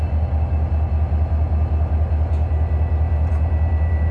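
EMD SD40-2 diesel locomotive rolling slowly past close by, its 16-cylinder two-stroke engine giving a steady low pulsing rumble, with a thin high whine held over it.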